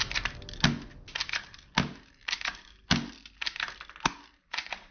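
Toy guns clacking and knocking against one another in a cardboard box as they are rummaged through and picked up: an irregular run of sharp clicks with a few duller thumps.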